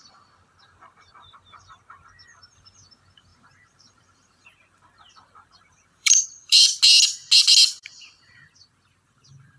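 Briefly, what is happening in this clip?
Black francolin calling.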